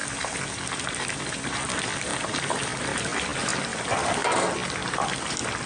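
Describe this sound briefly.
Hot oil bubbling and sizzling steadily as a large crumb-coated piece of squid deep-fries in a wok.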